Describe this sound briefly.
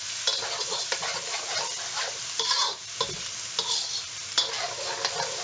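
Egg, prawns and tofu sizzling in a hot wok while a metal spatula stirs and scrapes them, with frequent short scrapes against the pan over a steady sizzle.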